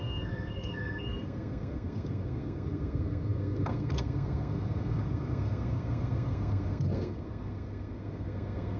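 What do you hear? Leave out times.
Electric commuter train standing at the platform with its equipment humming steadily.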